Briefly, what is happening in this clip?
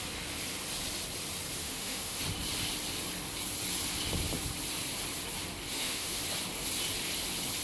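Water from a hose spraying over a bull's hide and splashing onto the rubber floor mat and concrete: a steady hiss, with a faint low hum underneath.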